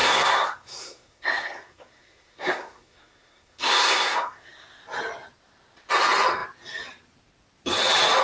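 A woman breathing hard from exertion during dumbbell squats: four strong, forceful exhales with quieter breaths between, and near silence in the gaps.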